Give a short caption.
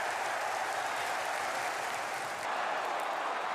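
Football stadium crowd cheering a goal: a steady wash of crowd noise.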